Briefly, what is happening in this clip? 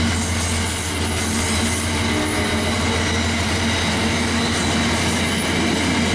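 Amtrak passenger train passing close by.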